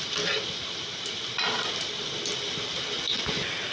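Rose-shaped mathri (maida dough) deep-frying in moderately hot oil in a kadhai, with a steady sizzle. Three light knocks of a ladle against the pan come as they are turned, the loudest about one and a half seconds in.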